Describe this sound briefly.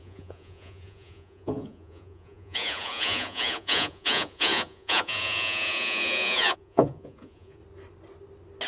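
Cordless drill driving screws into timber in repeated short bursts, its motor whine rising and falling with each pull of the trigger.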